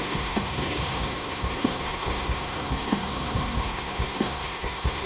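Benchtop ultrasonic cleaner running with a brass clock movement plate in its bath, giving a steady high hiss.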